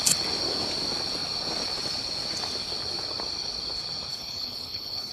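Night insects trilling in a steady, high-pitched chorus that slowly fades out, with one light click just after the start.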